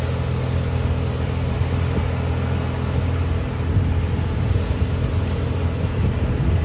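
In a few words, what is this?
crane engine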